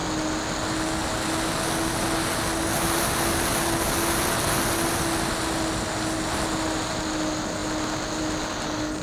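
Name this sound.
model airplane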